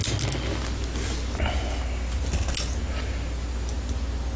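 Two sharp clicks about two and a half seconds apart, with faint rustling between them, over a low steady hum.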